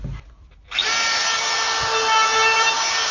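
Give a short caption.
DeWalt compact trim router running steadily with a whine, its quarter-round roundover bit with a bearing rounding over the edges of holes in a plywood tabletop.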